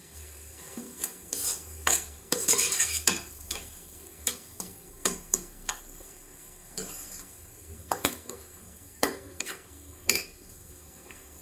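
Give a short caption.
A metal spoon scoops cooked basmati rice from a steel bowl and spreads it over mutton gravy in a pot.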